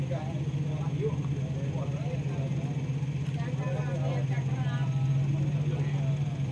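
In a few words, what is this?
car engine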